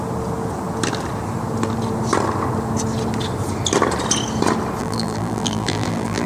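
Tennis ball hit back and forth with rackets on a hard court: sharp pops of racket strikes and ball bounces every second or so, the loudest about two and a half seconds in, over a faint steady hum.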